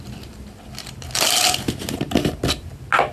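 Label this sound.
plastic container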